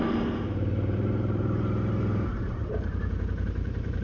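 Quad bike engine running as the machine rolls slowly to a stop, dropping to a rough idle about halfway through.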